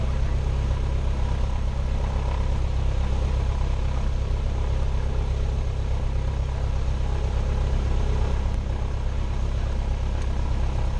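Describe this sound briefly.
Cessna 172's piston engine and propeller running steadily, heard from inside the cabin as a constant deep drone.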